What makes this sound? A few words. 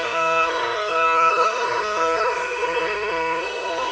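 warning siren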